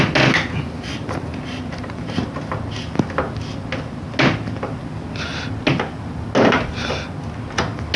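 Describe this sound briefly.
Scattered small clicks and knocks of plastic and metal parts being handled and screwed as an air conditioner's indoor unit is refitted.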